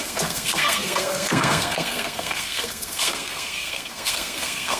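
A domestic door being pushed shut, closing with a thud about one and a half seconds in, followed by a few lighter knocks.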